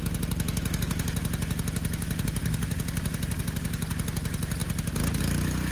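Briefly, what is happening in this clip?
Gas pressure washer's small Honda engine running steadily, just after catching on a pull-start.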